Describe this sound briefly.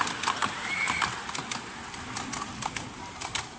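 Carriages of a 7¼-inch gauge miniature railway train rolling past, their wheels clicking and clattering irregularly on the track.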